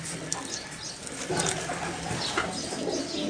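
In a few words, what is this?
birds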